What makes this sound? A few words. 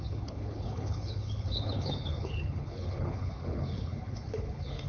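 bird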